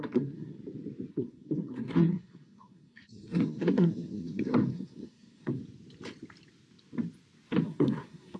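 Irregular knocks and clunks from a small rowing boat, oars and oarlocks working against the boat as the rowing gets going, over a low steady rumble.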